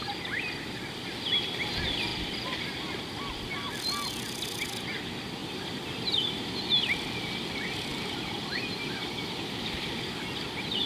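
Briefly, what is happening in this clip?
Many short, high bird chirps and whistles scattered throughout, over a steady low rushing background.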